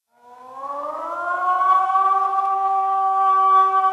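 Air-raid siren winding up: a chord of several tones rising in pitch out of silence for about a second, then holding a steady wail.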